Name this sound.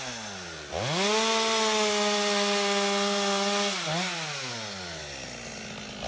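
chainsaw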